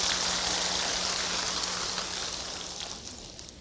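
Large audience laughing after the punchline of a story, the crowd noise dying away over the last second or so.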